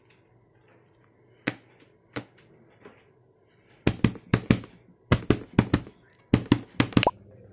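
A hand slapping the pages of an open paper notebook: two single taps, then three quick bursts of about four slaps each in a clickety-clack rhythm, foley for a train's wheels running over rail joints.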